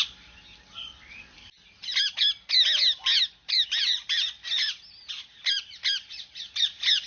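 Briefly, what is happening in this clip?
Rose-ringed (Indian ringneck) parakeets squawking and chattering: a dense run of rapid, high-pitched screeching calls.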